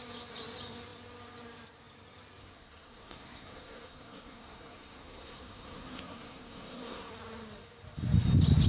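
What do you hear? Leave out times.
Honeybees buzzing faintly and steadily as they forage among apricot blossoms.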